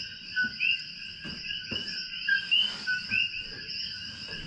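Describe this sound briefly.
A dense night chorus of common coquí frogs calling. Many short, rising two-note "co-quí" chirps overlap without pause above a steady chorus hum.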